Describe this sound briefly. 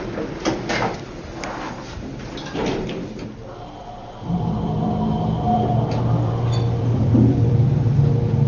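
Stainless-steel sliding doors of an Otis hydraulic elevator closing with a few knocks and rattles.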